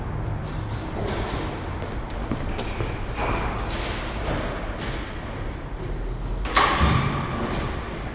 Bundesbank, Leibnizstr. - Eingangshalle / entry hall
04.12.2008, 11:30: Eingangshalle der Deutschen Bundesbank / entry hall ambience federal bank of Germany, Berlin